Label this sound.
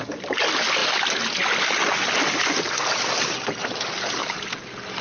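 water splashing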